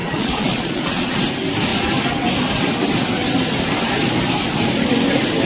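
Steady, loud background noise: an even rushing hiss over a low rumble, with no clear tones or rhythm.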